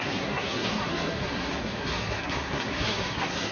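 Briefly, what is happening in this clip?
Freight train of covered hopper cars rolling past close by: a steady, loud rumble of the cars with wheels clicking and clacking over the rails.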